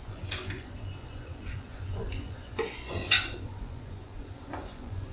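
A spoon stirring curry in a stainless steel pot, scraping and knocking against the pot's side, with two sharp clinks, the first just under half a second in and the second about three seconds in.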